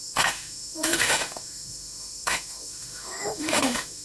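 A hoe striking and scraping into sandy soil, four short strokes about a second apart, over a steady high drone of insects. A child's voice is heard briefly near the end.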